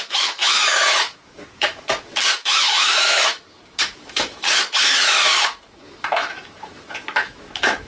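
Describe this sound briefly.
Cordless drill-driver with an 8mm socket spinning out the BMW N47 engine's rocker cover bolts. It runs in about eight short bursts with brief gaps and sharp clicks as the socket moves from bolt to bolt.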